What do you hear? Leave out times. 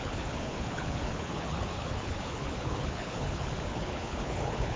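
River water rushing over a low concrete check dam into the rocky channel below.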